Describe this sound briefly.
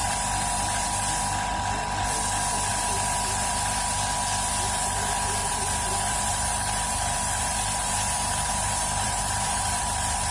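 Air spray gun hissing as it sprays paint, over an air compressor running with a fast mechanical clatter and a steady whine.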